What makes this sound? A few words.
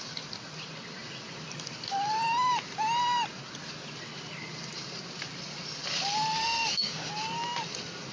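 monkey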